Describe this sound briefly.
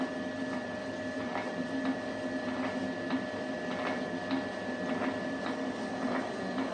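Metal shaper running, working on the commutator of an old tractor starter-motor armature.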